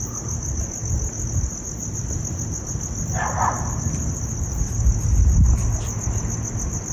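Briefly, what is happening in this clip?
Crickets trilling in one steady, unbroken high-pitched note, with a low rumble underneath and a few louder low bumps.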